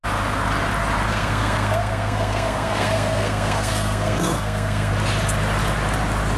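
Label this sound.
vehicle engine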